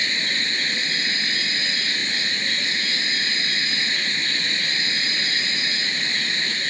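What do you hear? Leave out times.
Night-time chorus of crickets and other insects: a dense, steady shrill drone at several pitches.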